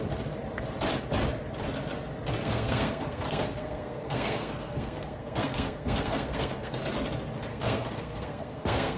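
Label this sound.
candy kneading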